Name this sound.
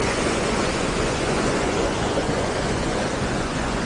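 stream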